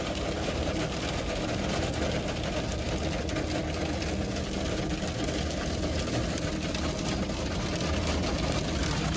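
Heavy rain and hail hitting a vehicle, a steady dense patter of fine ticks over the vehicle's running engine.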